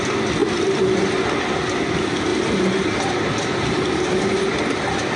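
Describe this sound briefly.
High-speed eye drop filling, plugging and capping machine running: a steady mechanical clatter of its rotary turntable and heads, with a steady hum.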